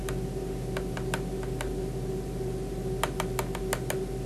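Stylus tip tapping on a tablet screen while drawing short dashes, giving irregular sharp clicks: a few spaced ones at first, then a quick run of about six clicks a little after three seconds in. A steady faint electrical hum sits underneath.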